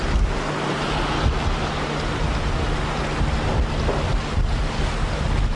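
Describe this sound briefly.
Strong gusty wind buffeting the microphone over rough river water, with waves splashing and a boat engine's low steady hum underneath.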